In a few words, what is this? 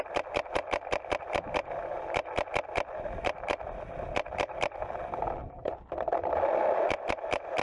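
paintball marker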